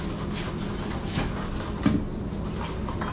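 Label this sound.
kitten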